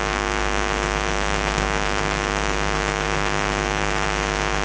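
Steady electrical mains hum and buzz with many overtones, unchanging throughout; a faint click about two seconds in.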